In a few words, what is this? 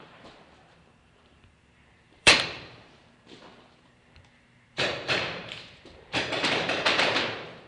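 paintball marker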